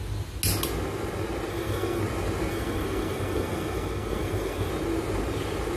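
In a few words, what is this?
gas torch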